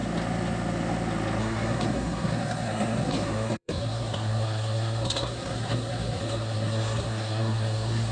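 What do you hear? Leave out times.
JCB 3DX backhoe loader's diesel engine running steadily under digging and loading work, with a Mahindra tractor's diesel engine idling alongside. Now and then comes a short clatter of soil and stones dropping into the steel tractor trolley.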